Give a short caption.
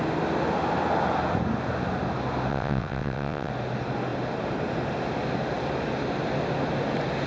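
Wind blowing across the microphone: a steady rushing noise.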